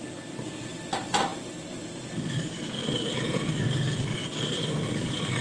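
Stone pestle grinding and scraping around a wet stone mortar (cobek), a steady rough rasp that gets louder about two and a half seconds in. Two short knocks come a little before it.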